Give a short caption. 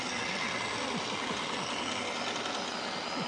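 Steady mechanical whirring from a scale RC hydraulic excavator (THS Volvo EC480D, 1:14.5) as it tips a bucketful of soil into a model dump truck and swings back to the pile, with a few wavering tones in the hum as the arm moves.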